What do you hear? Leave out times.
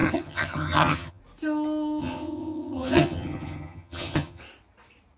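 Shiba Inu growling and grumbling in play, in short bursts with a few rising-and-falling whiny calls.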